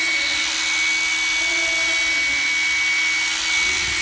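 Makita 12V cordless drill with external carbon brushes running free at full, steady speed, with a steady high motor whine. It runs smoothly, a sign that the used motor is healthy.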